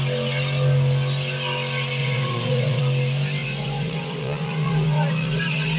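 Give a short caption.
Mud bog truck's engine running hard at high, steady revs as it drives through the mud pit.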